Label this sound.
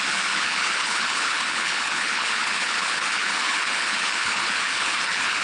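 applause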